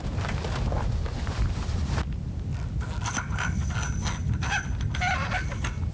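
Handling sounds of a vehicle-side roll-out awning being unfurled and its aluminium support pole set up: fabric rustle with light knocks and scrapes. In the second half these thin out to a few clicks and a faint high scraping tone, over a steady low rumble.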